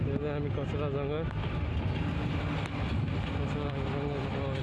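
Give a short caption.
Bus engine running steadily, heard from inside the passenger cabin, with voices over it now and then.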